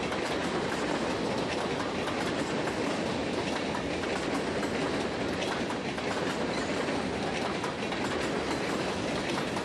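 Empty covered hopper cars of a freight train rolling past: a steady rumble of steel wheels on rail, with irregular clicks and clanks from the wheels and couplers.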